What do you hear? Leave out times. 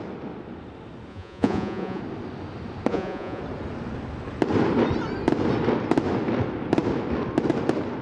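Aerial firework shells bursting in a rapid display.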